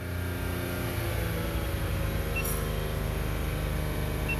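2002 Toyota Highlander engine running steadily at raised revs, held at about 3,000 RPM.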